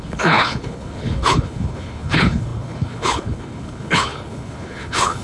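A man's hard, short exhales in a steady rhythm, one with each push-up, about one a second, six in all.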